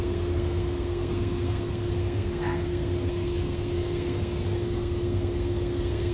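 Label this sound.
spray gun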